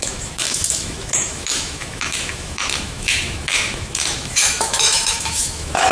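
Sharp metallic snips and clicks of side cutters cutting the wire links between the cells of a 6 V zinc-carbon lantern battery, with the cells clinking against each other as they are handled. A cluster of clinks and a dull knock comes about six seconds in.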